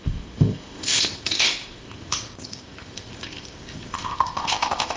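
Two soft thumps and a few sharp clicks and short hisses, then non-alcoholic beer poured from a can into a mug, splashing and fizzing as it foams up.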